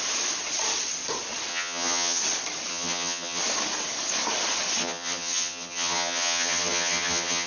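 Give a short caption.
A cardboard shipping box and its polystyrene foam packing being handled as the foam block is worked out of the box: continuous rustling and scraping with many sharp crackles.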